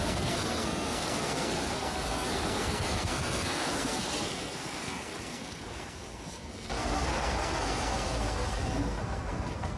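An SUV ploughs into deep floodwater with a loud splash, then water rushes and surges around it as it wades through. About six and a half seconds in, the sound cuts to a lower, steadier rumble from the stopped car, whose engine has swallowed water and is hydrolocked.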